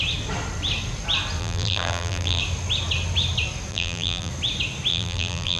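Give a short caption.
Forest ambience.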